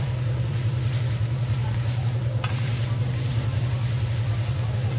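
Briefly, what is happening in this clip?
Fried rice sizzling on a steel teppanyaki griddle as it is chopped and tossed with two metal spatulas.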